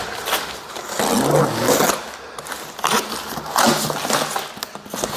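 A large cardboard box being opened: packing straps cut with a utility knife and the cardboard flaps pulled open, heard as irregular scraping, rustling and sharp knocks.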